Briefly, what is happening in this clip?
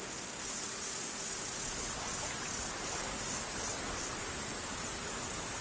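A steady, high-pitched insect chorus.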